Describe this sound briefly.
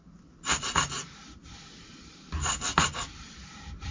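Plastic squeeze bottle of oil sputtering and spurting in a run of short, hissy bursts as it is squeezed onto an oak board.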